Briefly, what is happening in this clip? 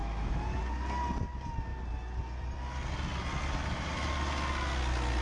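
Tractor diesel engine running steadily under load while pulling a plough through the soil, with a high whine that wavers in pitch over its low hum.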